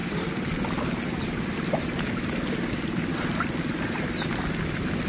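A small motor running steadily with a low, even drone.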